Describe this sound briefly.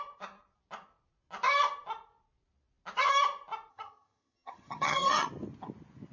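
A hen cackling: a run of short clucks builds into one long, loud squawk.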